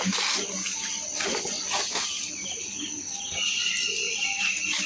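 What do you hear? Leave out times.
Steady high-pitched chorus of insects outdoors, with scattered rustles and clicks from the backpack and its straps being handled.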